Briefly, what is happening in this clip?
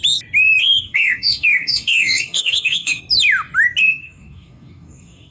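Oriental magpie-robin (kacer) singing in about five bursts of fast, varied whistled and chattering phrases.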